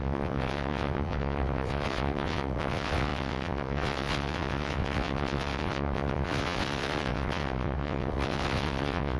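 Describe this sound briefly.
Loud, steady wind buffeting a phone's microphone held at the window of a fast-moving passenger train, with the train's running noise beneath it.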